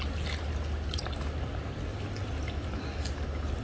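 Light splashing and lapping of pool water as swimmers move through it, over a steady low hum.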